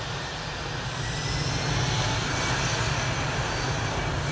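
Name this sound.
jet engine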